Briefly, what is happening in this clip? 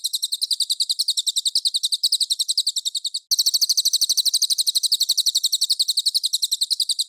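Recorded songbird call.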